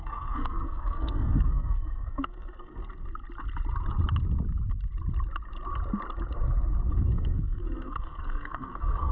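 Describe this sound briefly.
Muffled underwater sound picked up by a submerged camera.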